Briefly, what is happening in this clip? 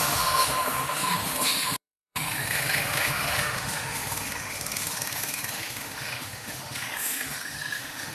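Diesel locomotive hauling a train of stainless-steel passenger coaches, approaching and passing.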